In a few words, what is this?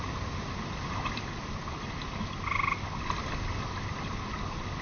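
frog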